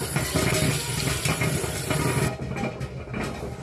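Tap water running into a stainless steel pot in the sink. Its hiss cuts off about two and a half seconds in.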